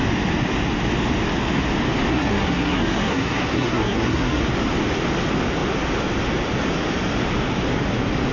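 Sea surf breaking and washing over a boulder shore: a steady rushing noise with no distinct breaks.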